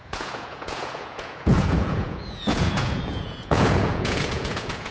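A string of sharp bangs, about ten in all, each fading quickly, the loudest about two seconds in and several in quick succession near the end. A thin falling whistle is heard about halfway through.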